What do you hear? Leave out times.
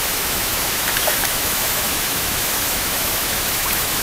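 Steady rush of a shallow river.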